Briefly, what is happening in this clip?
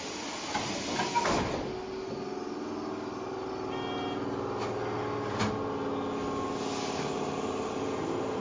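Keikyu 800 series field-chopper electric train pulling away from a stop, heard from just behind the driver's cab.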